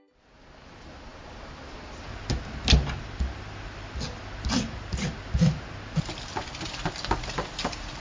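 Eel being filleted with a knife on a wooden cutting board: scattered knocks and taps of the knife and hands on the board over a steady background hiss. From about six seconds in, a brighter hiss with small crackles: skewered eel fillets grilling over charcoal.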